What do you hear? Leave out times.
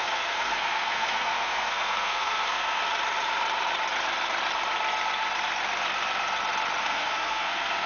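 Detroit Diesel Series 60 12.7-litre turbocharged diesel engine of an MCI 102-DL3 coach idling steadily, heard close up at the rear engine compartment.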